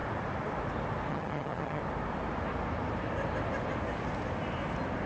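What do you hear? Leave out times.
Steady outdoor background noise: an even, unbroken rumble and hiss with no distinct events.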